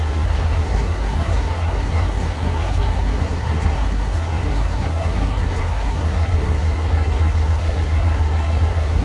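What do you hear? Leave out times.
Steady low engine drone and road noise of a vehicle driving along a snowy off-road trail, heard from on board.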